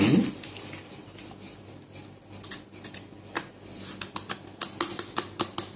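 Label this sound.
kitchen handling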